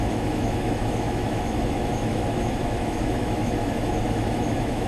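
Air conditioner and fan running: a steady rush of moving air over a low hum, with a faint high tick repeating about twice a second.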